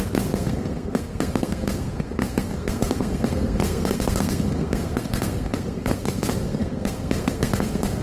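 Aerial fireworks shells bursting in a vedikkattu display: a fast, unbroken string of sharp bangs and crackles, several a second, over a steady rumble.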